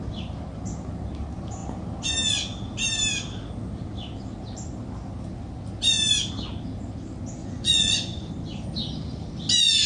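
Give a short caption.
Birds calling.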